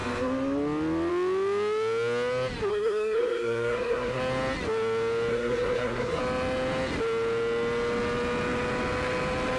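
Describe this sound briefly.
Motorcycle engine accelerating hard through the gears.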